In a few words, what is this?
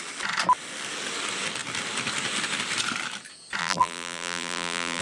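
model train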